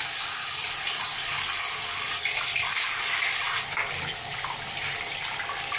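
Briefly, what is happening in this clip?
Water running from a tap into a bathroom washbasin as hands are washed under the stream.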